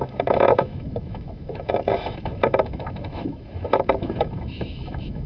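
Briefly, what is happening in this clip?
Wind and water noise around a small open fishing boat on the bay, with brief louder rustling spells and several sharp knocks.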